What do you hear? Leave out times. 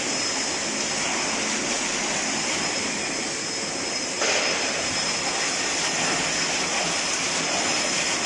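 Homogenizer mixer tank running, its motor-driven paddle agitator churning liquid in a stainless steel tank with a steady mechanical noise.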